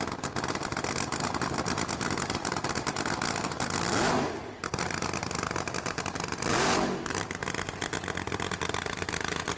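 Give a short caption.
Supercharged nitromethane engine of an AA/fuel funny car running at low speed, with a dense, rapid firing clatter.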